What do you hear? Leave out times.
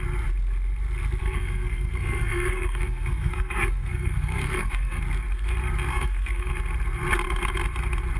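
Can-Am Renegade ATV engine running steadily while riding along a trail, heard close up from a camera mounted on the machine.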